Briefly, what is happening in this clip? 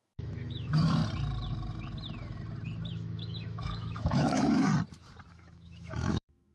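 Tiger roaring.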